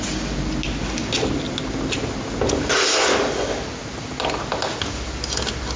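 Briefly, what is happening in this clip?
Small metal model-engine parts clicking and clinking as they are handled and fitted together by hand, in scattered light taps.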